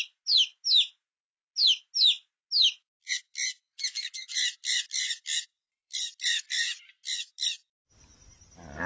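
Domestic chicks peeping in short falling notes, about three a second. Then a blue-and-gold macaw gives rapid harsh squawks, and near the end a cow lets out one long low moo.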